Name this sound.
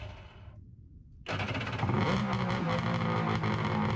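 jet ski engine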